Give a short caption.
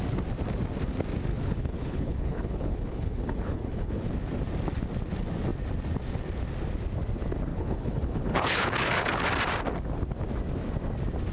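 Wind rushing and buffeting over the microphone of a bike-mounted camera while riding.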